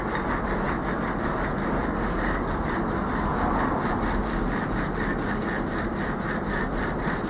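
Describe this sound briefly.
A tool rubbing back and forth over a granite surface plate, smearing non-drying Prussian blue marking compound across it: a steady scrubbing sound made of many quick, small scratchy strokes.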